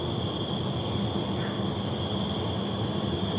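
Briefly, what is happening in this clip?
Night insects shrilling in a steady chorus at several high pitches.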